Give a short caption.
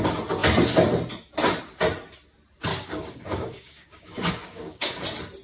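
Hand-work noises at an open oil-fired boiler: irregular rustling and rubbing with scattered light knocks and clicks as parts are handled and wiped with a cloth.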